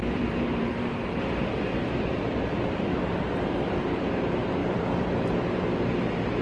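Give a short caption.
Steady hum and rushing noise of a Haramain high-speed train standing at a station platform, with a constant low drone.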